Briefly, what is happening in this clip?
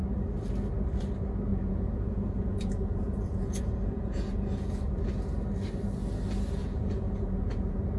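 A man eating salad: light clicks and scrapes of a plastic fork in a plastic clamshell container, with chewing, over a steady low hum in a truck cab.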